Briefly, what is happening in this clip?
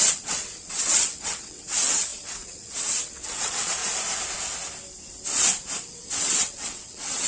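Corn grits being winnowed in a round woven bamboo tray.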